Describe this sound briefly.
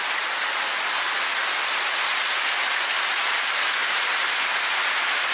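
Wind rustling through tree leaves.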